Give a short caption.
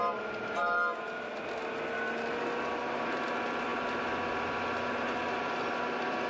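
Bachmann BNSF G-scale diesel locomotive running on its track, heard up close: a steady whine of several tones with rumble from the wheels.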